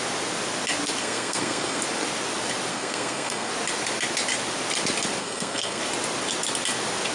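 Small wire cutters snipping the orthodontic jaw-wiring wires at the teeth to free the jaws. The sound is a scattered series of light, sharp clicks, the loudest about half a second in and a quick run of them near the end.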